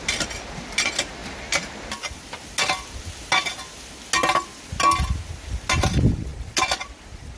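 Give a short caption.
A long-handled metal hoe chopping into dry, stony ground.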